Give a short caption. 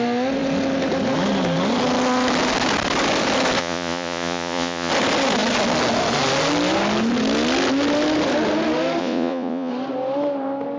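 Honda drag-race cars' engines revving hard during burnouts and launch, with tyre squeal.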